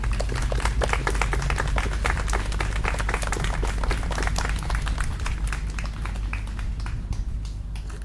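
A small crowd applauding, many hands clapping unevenly, thinning and fading gradually toward the end.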